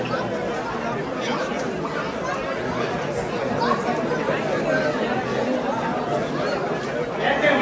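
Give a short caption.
Crowd chatter: many people talking at once, a steady mix of overlapping voices in a large hall.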